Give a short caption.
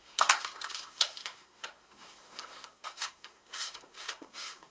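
Dropper-post cable housing being handled and pulled through a mountain bike frame's internal routing: scattered rubs, light clicks and taps.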